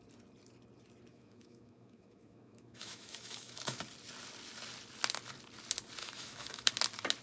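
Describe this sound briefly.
Clear plastic wrapping around a new food dehydrator crinkling and crackling as hands pull at it, with many sharp crackles.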